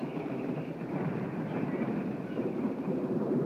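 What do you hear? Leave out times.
Continuous thunder-like rumbling on a film soundtrack.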